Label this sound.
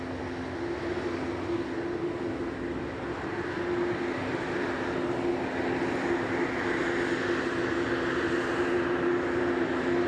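jet engine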